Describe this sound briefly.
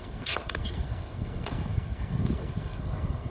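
Hatchet splitting small pieces of firewood into kindling on a wooden chopping block.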